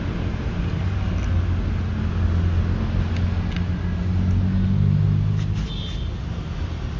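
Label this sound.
vehicle engine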